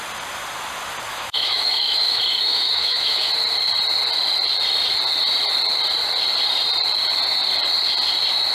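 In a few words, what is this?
cricket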